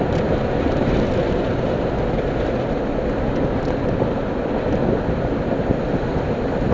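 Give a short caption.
Steady road and engine noise of a car being driven, heard from inside its cabin through a small camera microphone.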